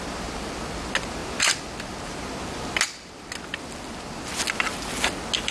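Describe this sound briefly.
Metallic clicks and rattles of a gun's action being worked.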